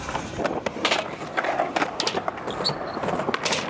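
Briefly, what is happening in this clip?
Skateboard wheels rolling on concrete, with sharp clacks of the boards popping and landing several times.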